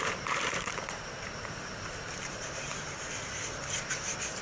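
Clear plastic packaging bag crinkling as it is handled, with a sharp click a little over half a second in, then near silence.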